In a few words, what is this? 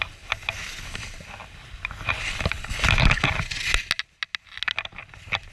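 skis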